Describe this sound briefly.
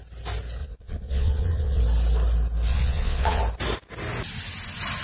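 A hand in a thin plastic glove kneading mashed potato, shredded chicken and chopped herbs in a plastic bowl: steady crackly rustling and squishing.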